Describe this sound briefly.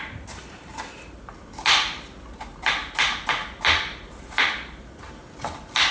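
Kitchen knife chopping apple into small bits on a plastic cutting board.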